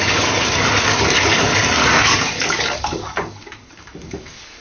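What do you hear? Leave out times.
Water running steadily from a tap into a bathtub.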